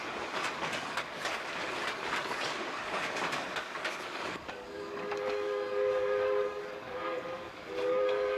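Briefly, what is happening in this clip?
Steam locomotive chime whistle blowing the grade-crossing signal: long, long, short, long.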